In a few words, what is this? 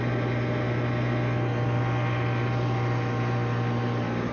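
outboard motor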